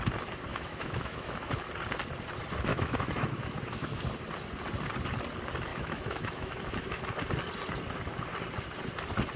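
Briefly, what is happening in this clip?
Ride on a Honda motor scooter: the engine running steadily under wind and road noise buffeting the microphone.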